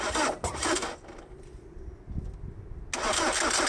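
A Ford 2.0 TDCi four-cylinder common-rail diesel is cranked on the starter in two short bursts of about a second each. Air and then diesel spit out of the injector's high-pressure line nut, which has been left loose to bleed the airlock from the line.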